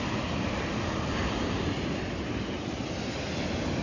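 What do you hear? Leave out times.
Surf breaking and washing up on a sandy beach: a steady rushing noise.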